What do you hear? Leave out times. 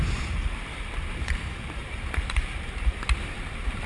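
Speed skate blades scraping across the ice in a steady run of strokes.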